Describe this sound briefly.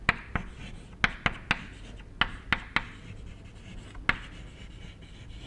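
Chalk writing on a chalkboard: irregular, sharp taps and short scrapes as each letter is stroked out, faint against a quiet room.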